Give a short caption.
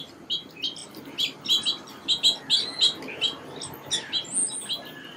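Small songbirds chirping.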